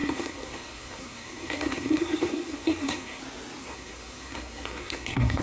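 Close-miked chewing with the mouth closed, wet squishing and small clicks in two short spells. A single sharp thump about five seconds in is the loudest sound.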